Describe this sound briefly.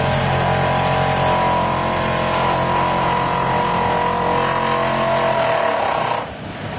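An excavator-mounted vibro hammer working steel sheet piles over the excavator's diesel engine, a loud, steady, low droning hum.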